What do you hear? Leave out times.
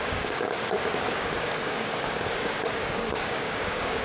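River rapids rushing over rocks as a steady, even noise, under a faint steady hum.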